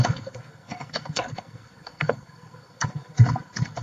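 Typing on a computer keyboard: irregular keystrokes in short runs with pauses between them.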